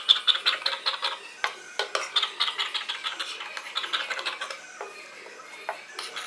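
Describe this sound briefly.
Large tailoring scissors snipping through cotton fabric with fused paper interfacing, cutting out a shirt-collar piece.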